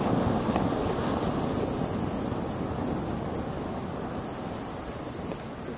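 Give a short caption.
Aerosol spray paint can burning after being shot open: a steady rushing of flame that gradually dies down.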